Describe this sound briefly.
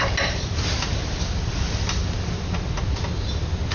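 A few light clicks and taps.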